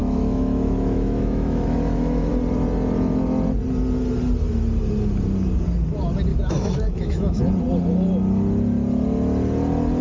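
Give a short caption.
The 1960 Ferrari 250 GT Drogo's V12 engine under way, heard from inside the cabin. Its note falls and climbs several times as the throttle and revs change.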